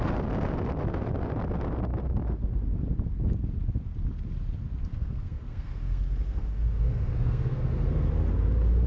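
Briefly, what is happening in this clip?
Wind buffeting the microphone over the turbocharged flat-four engine and tyres of a 2015 Subaru WRX STI on the move.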